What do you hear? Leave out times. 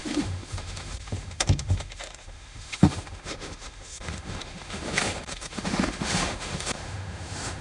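Gear being handled and stowed: irregular light metal clinks and jangles of carabiners and clips, mixed with the rustle of nylon bags and pouches.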